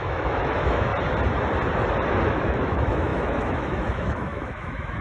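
Strong wind from an approaching tornado rushing over the microphone, a loud, steady noise that eases slightly near the end.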